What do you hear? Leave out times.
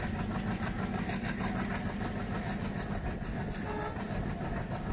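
An Indian Railways WDM3 diesel locomotive and train running along the line, with a steady engine drone and wheel noise on the rails.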